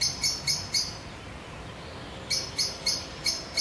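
A bird chirping in two quick runs of short, high calls, about four a second, with a pause of over a second between the runs, over a faint outdoor hiss.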